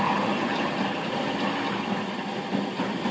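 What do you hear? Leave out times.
Belt-driven metal drill press running steadily at 2020 RPM while a center drill is fed down by hand into the workpiece to cut a small starting divot.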